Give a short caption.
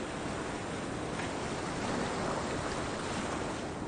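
Ocean waves washing in.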